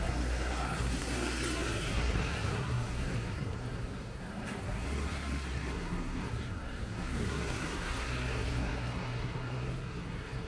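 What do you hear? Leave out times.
Street ambience.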